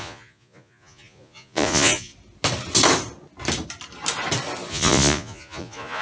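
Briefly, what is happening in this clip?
Steel bar clamps being taken off a glued-up pine panel: a series of sharp clacks and knocks of metal on wood.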